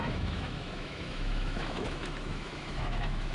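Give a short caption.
2020 Jeep Gladiator Rubicon crawling over a rock ledge, its engine rumbling low at slow speed. Four sharp knocks as the tyres come over the rock.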